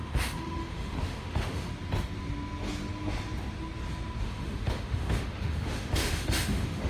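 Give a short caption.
Container wagons of a freight train rolling past close by: a low rumble with sharp wheel clicks over the rail joints that come closer and closer together, as the train gathers speed.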